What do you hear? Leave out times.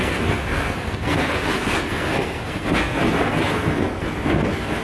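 Fabric cushion covers rustling and brushing as they are pulled and worked over sofa cushions by hand.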